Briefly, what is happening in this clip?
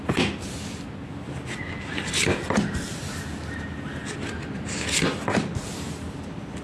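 Tarot cards being dealt one by one onto a cloth-covered table.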